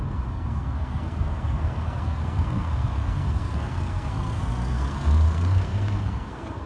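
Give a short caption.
Road traffic going by.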